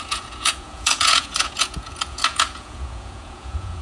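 Loose coins clicking against each other and against a plastic compartment box as they are picked through by hand: a run of quick, irregular clicks that thin out near the end.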